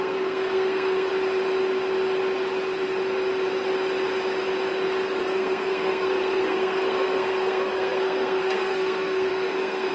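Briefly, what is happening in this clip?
Jet airliner engines running steadily at idle, a constant hum with a steady whine over it and no rise or fall in pitch.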